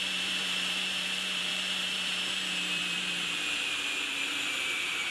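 A 1977 Martin T17 sliding table saw, its 7.5 horsepower motor and new blade running free at full speed: a steady high whine over a low hum, the whine drifting slowly lower in pitch. It runs smooth, with not a lot of vibration.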